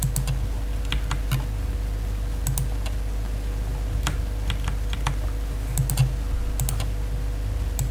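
Irregular sharp clicks from a computer's mouse and keyboard, about twenty of them, some in close pairs, over a steady low hum.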